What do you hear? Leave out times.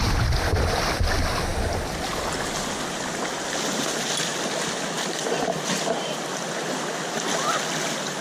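Shallow river flowing over rocks: a steady wash of rippling water, with a few brief, slightly louder splashes.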